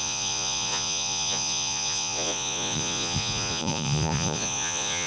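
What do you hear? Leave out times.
Insects trilling steadily in high, unbroken tones, with some of the trills breaking on and off.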